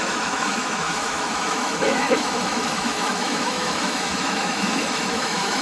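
Fountain jets splashing down into their pool: a steady rushing hiss of falling water. Faint voices come through briefly about two seconds in.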